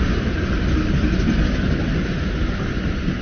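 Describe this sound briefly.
Freight train of DB Cargo hopper wagons rolling past on the rails.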